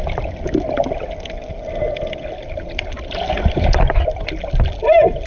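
Heard underwater: a steady hum from a boat engine carried through the water, with low water rumble. A thump with splashing comes about four seconds in, and another just before five.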